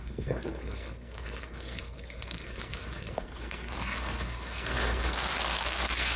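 Cloth cover rustling and clear plastic wrap crinkling as a speaker is unwrapped by hand. Faint at first, with the crinkling growing louder from about five seconds in.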